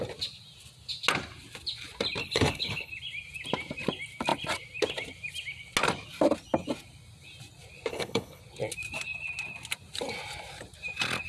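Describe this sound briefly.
Irregular sharp knocks and clanks of metal parts being worked against each other as a replacement alternator is forced into its mount on a Chevy 5.3 LS engine, several of them loud.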